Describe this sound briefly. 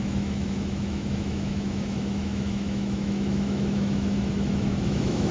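Automatic car wash heard from inside the car's cabin.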